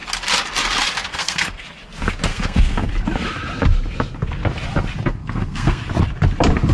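Steady hiss of a tint-removal steamer that stops about one and a half seconds in, followed by a run of scattered knocks, clicks and handling thumps.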